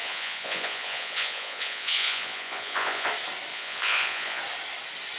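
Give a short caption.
Steady background hiss, broken by about nine short, soft noises at irregular intervals.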